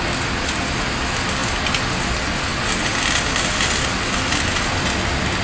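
Slices of pork and beef bacon and shrimp sizzling on an electric tabletop grill: a faint, steady hiss with occasional small crackles.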